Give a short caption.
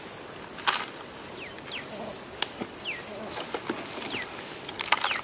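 Steady high-pitched insect calling.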